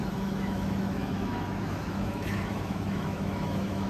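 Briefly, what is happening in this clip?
Steady background noise of a hawker centre food court: a continuous mechanical hum with a low, even tone.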